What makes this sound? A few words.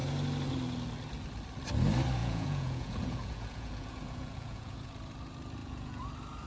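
car engine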